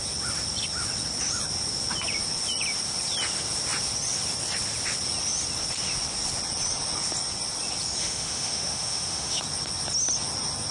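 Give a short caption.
Steady outdoor insect chorus, an unbroken high-pitched drone, with a few short rising chirps scattered over it and a low rumble of background noise.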